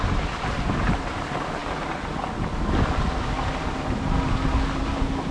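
Wind buffeting the microphone of a moving e-bike, with its tyres rolling and crunching over a gravel road. A faint steady hum comes in during the second half.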